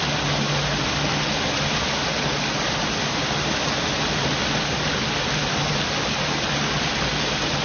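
Steady rush of running water, an even hiss with no breaks.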